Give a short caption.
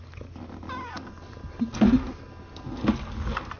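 A cat purring steadily.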